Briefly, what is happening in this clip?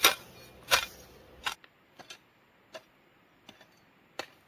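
A hoe chopping into grassy soil.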